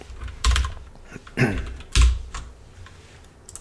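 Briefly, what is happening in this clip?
Typing on a computer keyboard: scattered, irregular keystrokes.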